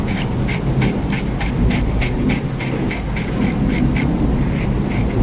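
Dermaplaning razor blade scraping over the skin of the cheek, shaving off fine facial hair. It makes faint short strokes, about three or four a second.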